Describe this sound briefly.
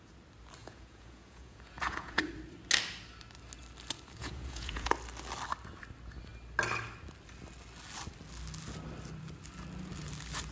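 Slime squished, stretched and torn apart by hand, giving sticky crackling and tearing sounds in a series of sharp bursts.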